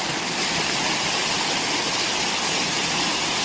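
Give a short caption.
Shallow rocky mountain stream rushing over stones, a steady, unbroken water noise.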